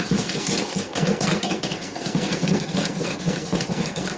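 Wire whisk beating a thin yeast-and-flour batter by hand in a stainless steel mixing bowl: quick, irregular scraping and clinking of metal wires against the bowl.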